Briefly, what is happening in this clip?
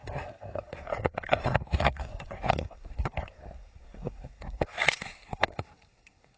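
Water splashing and sloshing with many irregular knocks, muffled as if through a camera held under the water, while a hooked bass is fought up to the boat.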